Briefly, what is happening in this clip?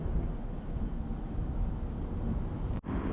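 Wind buffeting the microphone on a moving bicycle, a steady rushing noise.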